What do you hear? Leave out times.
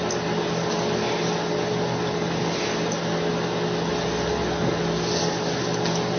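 Steady low hum of room equipment, with a few faint clicks scattered through.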